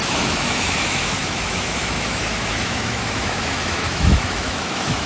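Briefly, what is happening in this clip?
Steady rain pouring down onto a street and trees in a storm, a dense even hiss.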